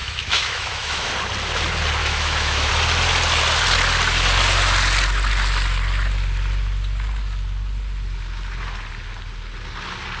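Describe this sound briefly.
SUV engines working under load on a muddy track, rising in two long surges, with a broad rushing noise of tyres and water over them.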